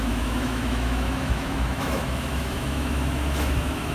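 Steady low rumble and hum of background noise, with a few faint clicks.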